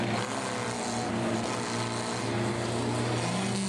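Several banger-racing cars' engines running and revving together, a loud, continuous mix of engine notes rising and falling in pitch.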